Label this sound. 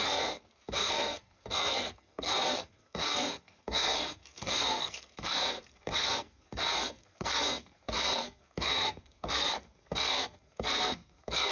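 hide scraper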